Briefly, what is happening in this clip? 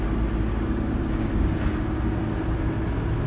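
Dennis Dart SLF bus heard from inside the saloon, its engine and Allison AT545 automatic gearbox running at an even pace.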